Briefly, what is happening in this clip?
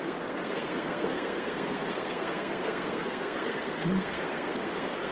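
Mountain stream running over a shallow rocky riffle: a steady, even rush of water.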